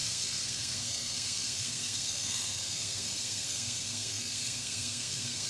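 Glassblower's bench torch flame hissing steadily as glass is heated in it, with a steady low hum underneath.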